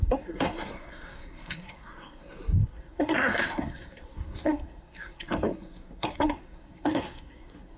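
A silicone spatula stirring thick chicken curry gravy with fresh cream in a nonstick frying pan: repeated wet stirring strokes, about one a second, with a sharp knock right at the start.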